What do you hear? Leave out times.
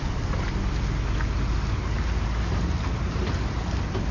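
Heavy rain falling steadily on a flooded street, with wind buffeting the microphone in a low rumble that swells and eases.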